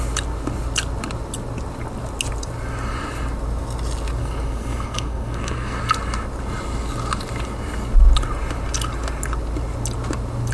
Sound effects > Human sounds and actions
FOODEat-Blue Snowball Microphone Strawberries Nicholas Judy TDC
Someone eating strawberries.
Blue-brand, Blue-Snowball, eat, foley, human, strawberry